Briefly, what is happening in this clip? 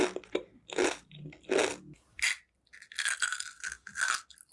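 Close-miked mouth eating sounds.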